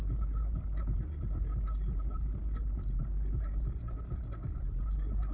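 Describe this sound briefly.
A car driving at highway speed: a steady low rumble of road and engine noise, with a faint steady whine above it.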